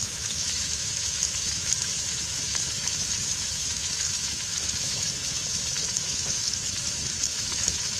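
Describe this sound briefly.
Food frying in a cast-iron Dutch oven over a wood campfire: a steady sizzling hiss with scattered sharp pops and crackles.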